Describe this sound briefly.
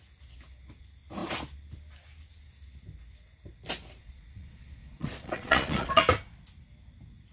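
A cardboard box being unpacked: plastic strapping pulled off, packing tape slit with a knife, the flaps torn open and packing paper rustled, as a run of irregular scrapes, knocks and tearing noises.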